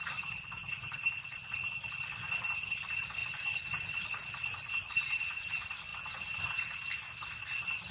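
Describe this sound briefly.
Steady high-pitched insect drone, several thin pitches held together without a break, with a few soft clicks and rustles.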